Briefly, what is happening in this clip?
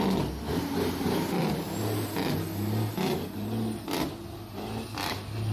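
Heavy diesel dump truck's engine pulling hard as the truck accelerates away under power, over a steady low engine hum, with several sharp clicks scattered through.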